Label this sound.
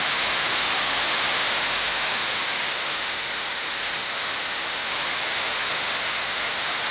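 hail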